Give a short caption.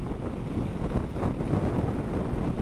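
Wind buffeting the microphone of a moving motorcycle, over the Kawasaki ZZR1200's inline-four engine running at a steady road speed.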